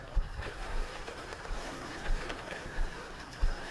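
Wind buffeting the microphone in irregular low thumps, over a faint steady high-pitched whine and a light hiss.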